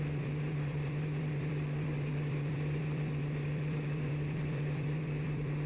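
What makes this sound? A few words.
train engine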